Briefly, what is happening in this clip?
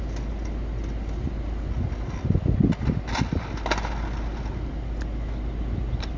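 Car engine running, heard as a steady low rumble from inside the cabin.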